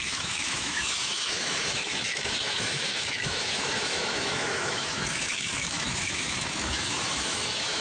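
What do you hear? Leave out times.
Shark vacuum running, sucking small hard debris (coins, beads, pebbles, bits of rubber tubing) off cardboard through its wand. There is a steady rush of air, with constant crunching and rattling clicks as the pieces are pulled up the tube.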